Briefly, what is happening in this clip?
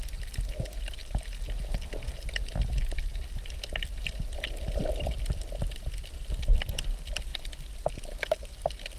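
Muffled underwater water noise picked up by a submerged camera.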